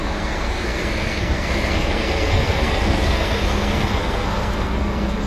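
Tour coach running: a steady low engine rumble with road noise, and a brief high-pitched tone near the end.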